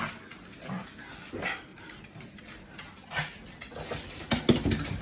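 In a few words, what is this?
dog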